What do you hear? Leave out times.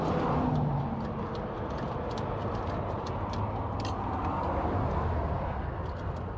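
Steady roadside highway traffic, swelling and fading as vehicles pass.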